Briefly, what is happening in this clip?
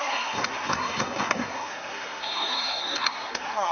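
A crowd of spectators and sideline players shouting and chattering over one another while a football play runs.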